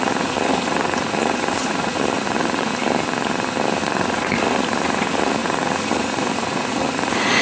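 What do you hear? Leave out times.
Kitten purring steadily, close up.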